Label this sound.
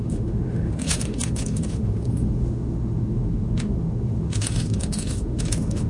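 bracelet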